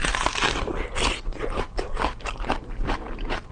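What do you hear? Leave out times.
Close-miked crunchy chewing and biting.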